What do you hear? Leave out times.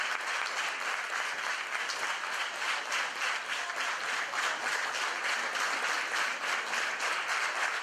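Large audience applauding after an orchestral concert.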